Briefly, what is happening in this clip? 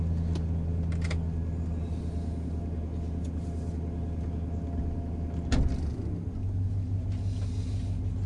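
A 1978 Pontiac Bonneville's 301 cubic-inch V8 with a two-barrel carburettor idling steadily, heard from inside the cabin, with a few sharp clicks.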